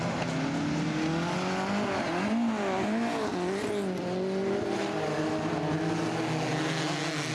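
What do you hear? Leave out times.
Several folkrace cars racing hard on a gravel track, their engines revving up and down together through the bends, with some tyre squeal.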